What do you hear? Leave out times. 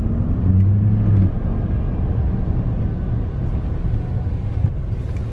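Car engine and road rumble heard from inside the cabin while driving, steady and low.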